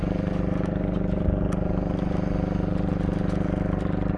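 Fishing boat's engine idling steadily with an even, regular beat.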